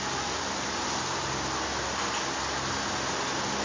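Steady mechanical hum and hiss of room background noise, with one faint click about two seconds in.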